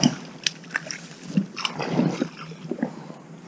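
Irregular clicks, knocks and rustling of tackle and hands as a small pike is fought and brought in on a light spinning rod, with a denser burst of noise about one and a half seconds in.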